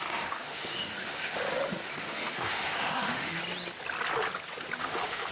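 Wild animals growling and snarling: a string of short calls that rise and fall in pitch, with a louder harsh snarl about four seconds in.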